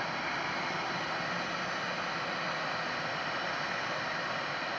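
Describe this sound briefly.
Steady airport-ramp noise of jet turbines: a continuous roar with a thin high whine over it, unchanging throughout.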